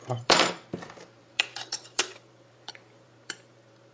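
A flat metal spudger clicking against the magnetic metal plate on the back of a multimeter's rubber holster, snapping onto the magnet and being pulled off again: a scrape about half a second in, then a string of sharp, irregular metallic clicks.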